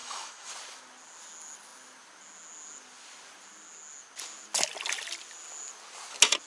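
Water splashing at the bank: a few sharp splashes about four and a half seconds in and the loudest near the end. Night insects chirp steadily and high-pitched throughout.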